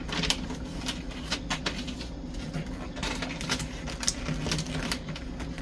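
Wrapping paper and cardboard crinkling and rustling as hands fold and tuck the paper-covered flap of a box, a run of small irregular crackles and clicks.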